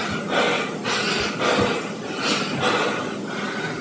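A man breathing hard during a jumping exercise: quick, rhythmic breaths and puffs of exhaled air, with faint thuds of his feet landing.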